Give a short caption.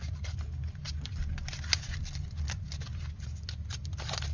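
Origami paper crinkling and crackling as fingers fold, crease and press the layered sheet, with many small, crisp crackles throughout. A steady low hum runs underneath.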